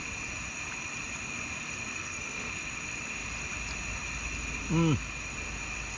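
A man's brief hummed vocal sound, about four and a half seconds in, while he is chewing food. Underneath is a steady background hiss with a constant high-pitched whine, and a low rumble that starts about three and a half seconds in.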